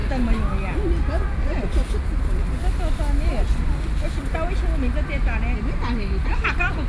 Huangxing Park, Shanghai - Shuttlecock
A group of old people are shuttlecock, Binaural recording, Zoom H6+ Soundman OKM II
Shanghai, China, 22 November 2013, 16:57